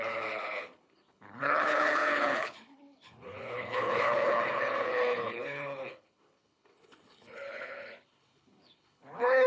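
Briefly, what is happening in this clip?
Sheep bleating.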